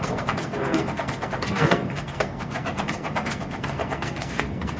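Body filler spreaders scraping and clicking against each other as polyester body filler is worked and gathered onto the blade, a fast, irregular run of short scrapes.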